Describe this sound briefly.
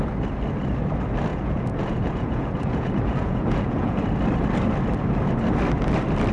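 Car driving on a mountain forest road, heard from inside the cabin through a dashcam: steady road and tyre noise over the engine's hum, with scattered small clicks and knocks throughout.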